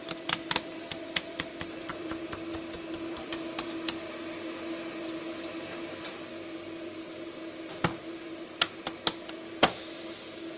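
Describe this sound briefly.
Sharp metal knocks and clanks as an aluminium cake-pan mould is tapped and lifted off a raw beef patty on a steel flat-top griddle, with a metal spatula working under the pan.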